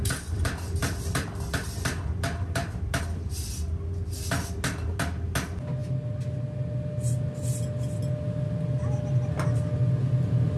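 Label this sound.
hammering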